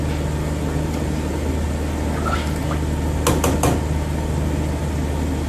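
Spatula stirring rice in a stainless steel pot of boiling water, then knocked against the pot's rim in three quick taps about three seconds in. A steady low hum runs underneath.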